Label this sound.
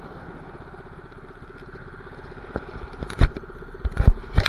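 mini bike engine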